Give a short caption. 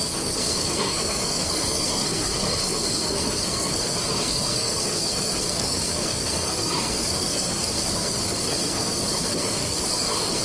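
Steam locomotive built in 1925 by La Meuse, heard from the cab while running: a steady hiss of steam over the rumble of the train on the track, with a few faint clicks from the rails.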